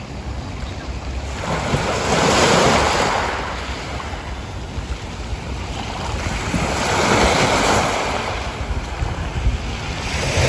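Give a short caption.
Black Sea waves breaking and washing onto a pebble beach.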